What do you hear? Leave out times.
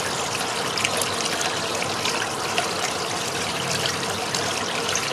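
Steady sound of trickling water.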